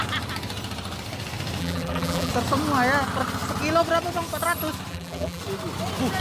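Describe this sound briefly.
Indistinct voices talking over the steady low hum of an engine running.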